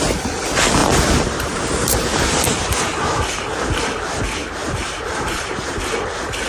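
Dry grass rustling and brushing, with two sharp clicks about two seconds in.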